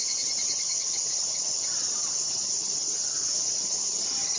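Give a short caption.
Steady, high-pitched drone of a summer insect chorus.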